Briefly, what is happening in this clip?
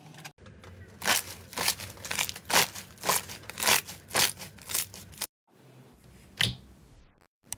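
Slime being worked by hand in a string of close-up clips. Bead-filled crunchy slime crackles as it is cut. Later comes a run of loud sharp pops and crackles from slime being pressed and squeezed, the loudest part.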